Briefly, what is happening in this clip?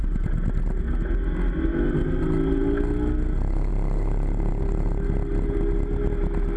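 Motorboat engine pulling a water skier up out of the water.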